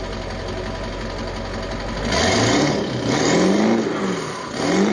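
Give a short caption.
1999 Ford 7.3-litre Power Stroke turbodiesel V8 running through a 4-inch turbo-back straight-pipe exhaust with dual turnouts.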